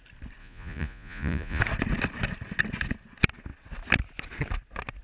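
River water splashing and sloshing as a fishing landing net is worked through the shallows, with a few sharp knocks in the second half.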